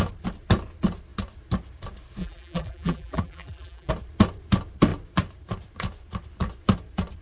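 Utensil knocking against a bowl while mashing pumpkin, about three sharp strikes a second, with a short pause about three and a half seconds in.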